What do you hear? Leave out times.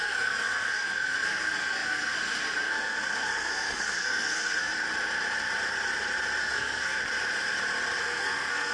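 Racing go-kart running at race pace, a loud steady high whine that holds without letting up.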